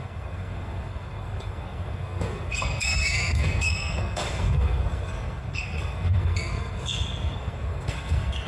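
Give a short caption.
Badminton rally on a wooden sports-hall floor: shoes squeaking and feet thudding as a player runs, with sharp taps of rackets hitting the shuttlecock.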